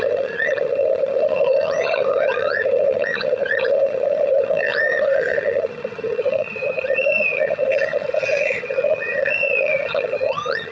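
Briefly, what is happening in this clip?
Male black grouse lekking: a continuous rolling, bubbling chorus from several birds. Shorter, higher sliding bird calls come and go over it.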